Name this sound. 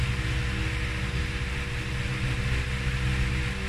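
hum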